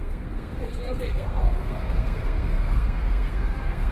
Huangpu District, Shanghai - Sitting on the roadside
Sitting on the roadside, outside of the coffee shop, The Bund (Wai Tan), The pedestrian, Traffic Sound, Binaural recording, Zoom H6+ Soundman OKM II